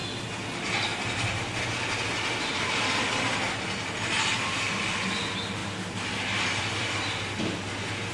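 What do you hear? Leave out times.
Steady supermarket background noise: a constant low hum under an even rushing din, with faint brief sounds now and then.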